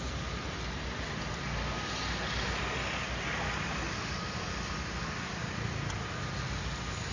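Mini RC foam plane's small electric motor and propeller whining faintly and steadily in flight, under a steady rushing outdoor noise with a low rumble that swells about two to three seconds in.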